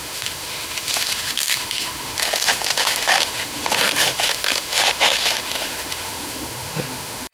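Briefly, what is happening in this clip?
Green bamboo tube being worked by hand.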